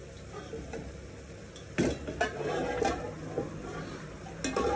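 Food stir-frying in a hot pan: a metal utensil scraping and knocking against the pan over a frying sizzle, with several sharp scrapes about one and a half seconds in and another near the end.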